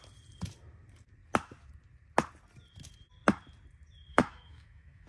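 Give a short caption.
Firewood being chopped.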